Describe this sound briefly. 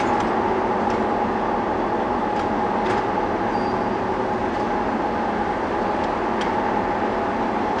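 Plasser & Theurer 08-32U multiple tie tamper working, tamping ballast.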